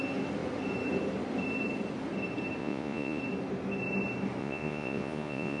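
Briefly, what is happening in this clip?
ÖBB Taurus electric locomotive running with its train, a steady hum of several low tones over rail noise.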